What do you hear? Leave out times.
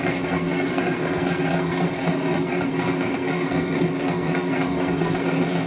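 Ammco brake lathe running with a brake rotor spinning on its arbor: a steady motor hum with a faint regular pulse.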